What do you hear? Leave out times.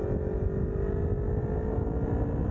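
Kawasaki Ninja 250R's parallel-twin engine running under way over a steady rush of wind noise.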